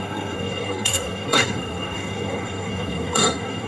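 Metal fork clinking against a glass plate while twirling and lifting noodles: three sharp clinks, the second and loudest about one and a half seconds in, the last near the end.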